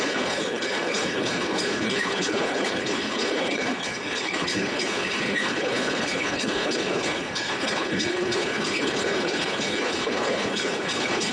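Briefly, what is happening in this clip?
A freight train's flatcars rolling past.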